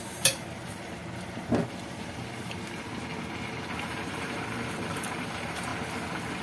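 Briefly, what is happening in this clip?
Pot of coconut-milk vegetable stew bubbling on the stove as it comes to the boil.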